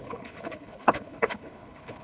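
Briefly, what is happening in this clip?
A few sharp, light clicks and taps, about five spread across the stretch, as small parts are handled on the blade-guide assembly, over a quiet background.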